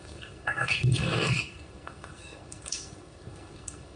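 Fork pressing through a sticky glutinous rice cake and scraping a ceramic bowl, one short burst of eating noise about half a second in, followed by a couple of faint clicks.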